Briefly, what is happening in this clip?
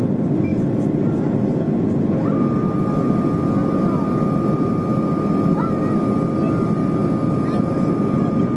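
Airliner cabin noise in flight: a steady, even rush of engines and airflow.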